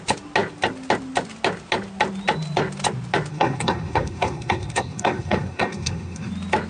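Large knife chopping quickly through a fresh galangal root, about four sharp cuts a second, the slices dropping into a wooden mortar. The chopping stops about five and a half seconds in, with one last cut about a second later.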